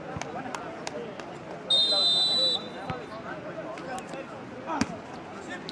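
Referee's whistle blown once about two seconds in, a steady blast of under a second, over a background of crowd chatter; about three seconds later a volleyball is struck with a sharp smack.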